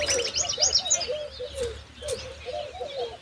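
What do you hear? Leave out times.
Common babbler and its nestlings calling at the nest: faint high chirps throughout.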